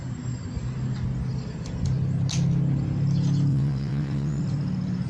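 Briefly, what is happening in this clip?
Low, steady engine-like hum.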